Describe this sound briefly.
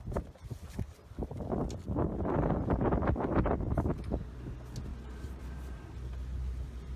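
Deck boat's engine running under way, with wind buffeting the microphone and water rushing past the hull.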